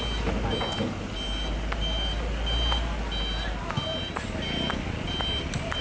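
A truck's reversing alarm beeping about twice a second over the low rumble of a truck engine during the recovery of a crashed truck. The rumble drops away about three and a half seconds in, and a louder burst of low noise comes near the end.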